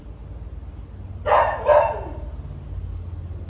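A dog barking twice, half a second apart, the second bark falling in pitch, over a low steady hum.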